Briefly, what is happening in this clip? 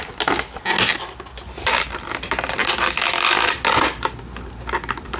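Toy packaging being opened: a paper wrapping pulled off a figure and a molded tray and clear plastic blister handled. It comes as bursts of paper rustling and crinkling, with a few sharp plastic clicks.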